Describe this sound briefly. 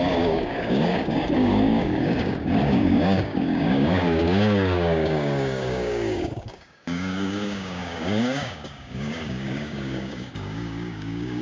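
Two-stroke enduro dirt bike engine being ridden hard, its revs rising and falling over and over as the throttle is worked.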